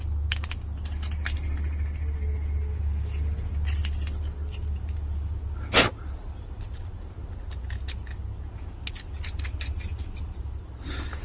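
Small hard-plastic clicks and snaps from handling the Redarc brake controller button and its wiring plug and fitting them into the Toyota Tacoma's dash switch panel. One sharp, loud snap comes about five and a half seconds in, over a steady low hum.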